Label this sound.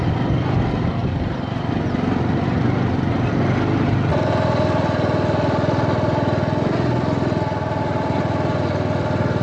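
motorcycle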